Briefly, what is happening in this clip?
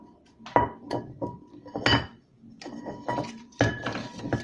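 An empty tin tuna can being handled on a plastic cutting board while its paper label is peeled off. Scattered light knocks and clinks come first.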